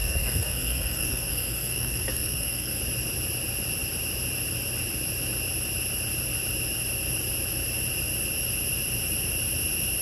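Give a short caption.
Steady chorus of insects, a continuous high-pitched buzz at an even pitch, over a low rumble.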